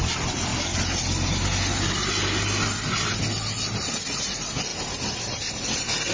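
Pressure-washer jet spraying water onto a scooter and the wet ground: a loud, steady hiss. Underneath, a low machine hum stops about three and a half seconds in.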